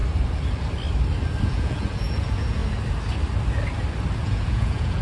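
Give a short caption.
City street ambience: a steady low rumble of road traffic, with faint voices of passers-by.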